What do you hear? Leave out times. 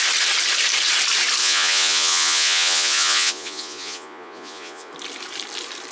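Kitchen tap running hard into a stainless steel mesh colander as boiled somen noodles are rinsed.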